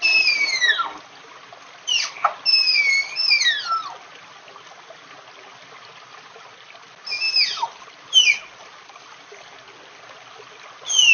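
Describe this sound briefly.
Tapir calling.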